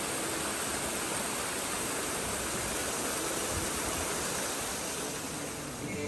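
Rushing water, a steady full hiss like a waterfall or fast mountain stream, with no break or change.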